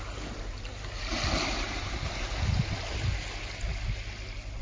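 Small sea waves washing against a rocky shore, with a low steady rumble underneath; the wash swells about a second in.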